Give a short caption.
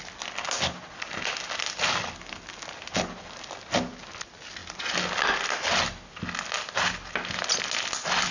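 Clear slime packed with foam beads being squeezed and kneaded by hand, giving crackling, squishing sounds in irregular bursts.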